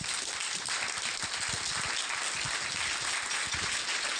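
Audience breaking into applause: many hands clapping at once in a dense, steady patter.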